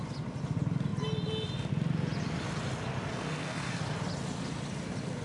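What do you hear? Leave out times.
Busy street ambience dominated by a motor vehicle engine running close by.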